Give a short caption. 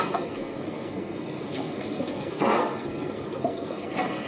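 Kitchen clatter: a series of separate knocks and clinks as a metal lever hand press, glass soju bottles and a drink can are handled and set down on a counter.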